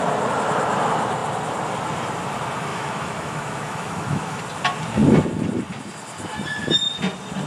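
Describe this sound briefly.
Grapple truck's engine and hydraulic boom running while new concrete crossties are set down into the steel truck bed. There are several heavy thuds.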